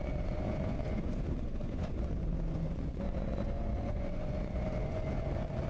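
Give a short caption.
Toyota Corolla KE55 rally car's engine heard from inside the cabin, revving up hard and dropping back several times as it shifts through the gears, over a constant rumble of tyres on gravel.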